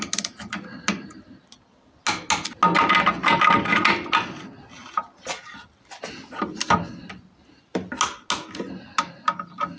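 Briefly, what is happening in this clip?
Ratchet wrench clicking in short bursts, with pauses and metal clinks between, while bolting up the oil pump of a 1.3 Multijet diesel engine.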